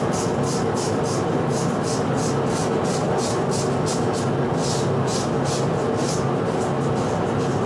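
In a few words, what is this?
safety razor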